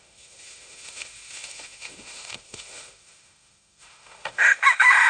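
Rooster crowing once, loud, about a second long, near the end, after a few seconds of soft rustling and crackling in dry leaf litter.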